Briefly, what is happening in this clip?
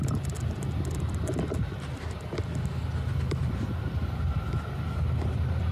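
Diesel freight locomotives approaching from a distance: a steady low engine rumble that grows gradually louder.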